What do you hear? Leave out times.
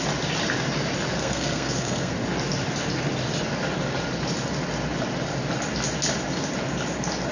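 Water running steadily in a small tiled bathroom.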